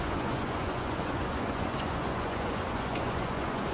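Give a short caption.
Steady pouring rain, with scattered sharp ticks of single drops landing.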